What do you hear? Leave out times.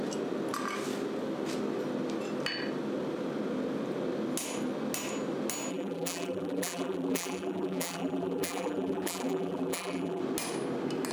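Hand hammer striking a red-hot steel bar on an anvil, some blows leaving a short metallic ring.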